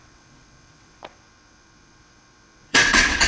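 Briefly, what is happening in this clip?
Loaded barbell set back onto the steel rack's hooks after a locked-out bench press rep.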